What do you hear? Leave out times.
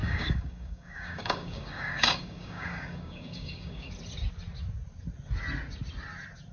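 Birds calling over and over.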